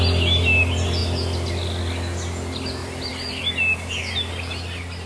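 Birds chirping over a low, steady drone from a meditation track, both slowly fading out.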